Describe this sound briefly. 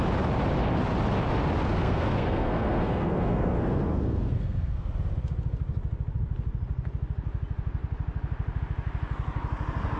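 Motorbike riding at road speed: wind rushing over the microphone with the engine running underneath.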